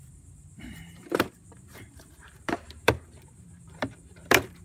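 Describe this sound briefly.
Sharp clicks and snaps of the air-filter box's clips and plastic lid as they are pried loose with a flat-head screwdriver. There are about ten scattered clicks.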